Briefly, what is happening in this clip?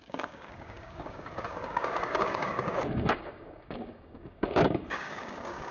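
Skateboard wheels rolling on concrete with a steady, building rumble.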